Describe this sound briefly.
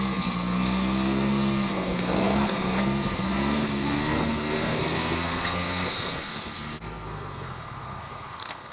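A 1987 Ski-Doo Citation 250 snowmobile's two-stroke engine running as it is ridden.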